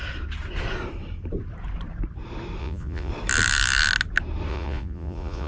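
Fishing reel being wound against a hooked tope, with irregular small ticks from the mechanism, and a brief loud rasping hiss lasting under a second about three and a half seconds in.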